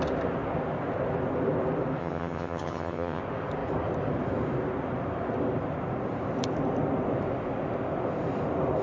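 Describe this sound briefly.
Steady jet aircraft noise across an airfield, a constant rumble with a faint hum in it and no change in level.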